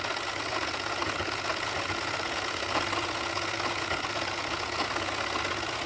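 Small model steam engine running steadily aboard a radio-controlled model steamboat, a fast, even mechanical beat.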